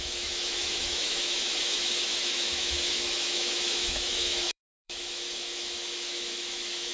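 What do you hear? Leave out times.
Vacuum cleaner motor running steadily, blowing air back through a car's exhaust system to pressure-test the turbo and exhaust flange joints for leaks with soapy water.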